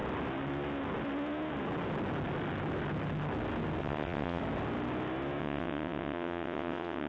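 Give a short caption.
Supermoto race motorcycle engine heard from the rider's helmet, revving hard and climbing in pitch through the gears again and again, with dense noise over it throughout.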